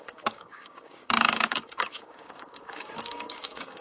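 Hand tools being handled on a small engine: scattered clicks and light knocks, with a short burst of rapid clicking about one and a half seconds in.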